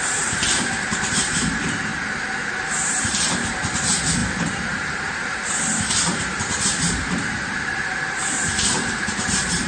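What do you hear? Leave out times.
Four-lane vertical sachet packing machine running.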